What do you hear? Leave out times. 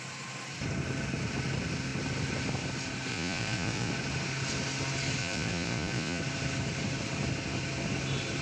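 A motor runs with a steady low hum.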